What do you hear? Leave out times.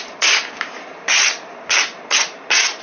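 Freshly sharpened kitchen knife slicing through glossy magazine paper.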